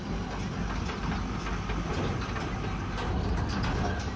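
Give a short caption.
Diesel engines of a JCB 3DX backhoe loader and a tipper truck running, a steady low rumble with scattered knocks.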